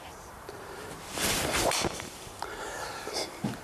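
Callaway Rogue Sub-Zero driver swung into a teed golf ball: a short whoosh of the swing builds into a sharp crack of impact about two seconds in. It is a good solid strike.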